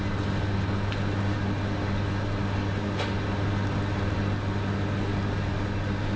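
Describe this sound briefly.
Grated potato cakes frying gently in oil in a pan, an even sizzling hiss, over a steady low hum. A few light clicks from handling the pan and rings.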